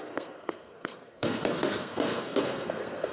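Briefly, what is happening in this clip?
Boneshaker multi-shot firework cake firing a barrage.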